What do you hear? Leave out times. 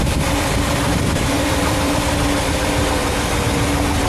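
1960 Ford Thunderbird's power convertible top folding down into the rear deck with the 430 V8 idling.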